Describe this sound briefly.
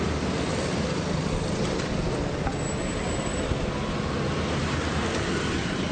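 Outdoor roadside street noise: steady traffic rumble.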